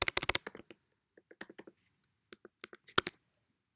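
Typing on a computer keyboard: a quick run of key clicks at the start, then scattered keystrokes, with one louder key strike about three seconds in.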